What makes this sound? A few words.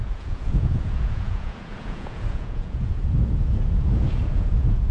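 wind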